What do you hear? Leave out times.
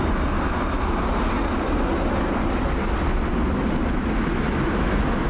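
Jet engines of a Boeing 787-9 airliner running as it taxis slowly onto the runway: a loud, steady noise with a heavy low rumble.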